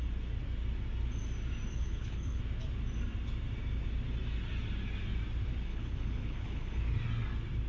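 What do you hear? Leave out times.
Idling traffic at a stop, heard from inside a car: a steady low engine rumble with motor scooters idling around it and a few swelling past.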